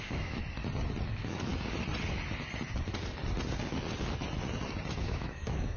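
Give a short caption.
Fireworks display: a loud, dense, unbroken barrage of bangs and crackling, with a few faint falling whistles.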